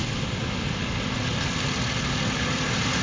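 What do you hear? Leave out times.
John Deere 9400 combine running under load while harvesting corn: its diesel engine and threshing machinery make a steady drone.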